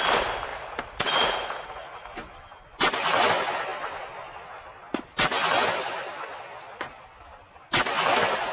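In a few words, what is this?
pistol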